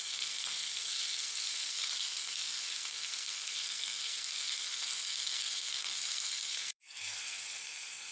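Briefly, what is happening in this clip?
Hot oil sizzling steadily in a nonstick pan as spice-marinated freshwater fish pieces shallow-fry.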